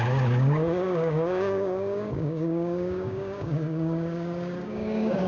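Rally car engine accelerating hard out of a bend and away. Its note climbs and drops back at each of about four quick upshifts.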